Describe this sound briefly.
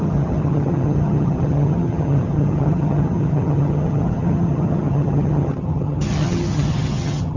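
Gravity-feed paint spray gun spraying black paint, a steady hiss of compressed air with a low hum underneath. The first stretch is louder and heavier in the low end, and the hiss breaks off briefly a few times.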